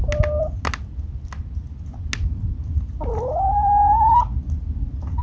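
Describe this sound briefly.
Hens pecking at food on a plastic plate, with scattered sharp taps.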